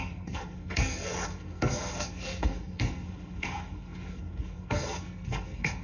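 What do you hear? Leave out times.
Wooden spatula stirring and scraping a stir-fry in a metal wok, with irregular knocks and scrapes against the pan and a light sizzle.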